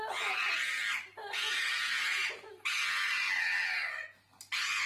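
Four long, harsh, very loud screams, each about a second, separated by short breaks.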